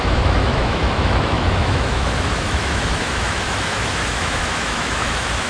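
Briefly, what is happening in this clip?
Steady heavy rain falling on a brick-paver patio and garden plants: an even hiss.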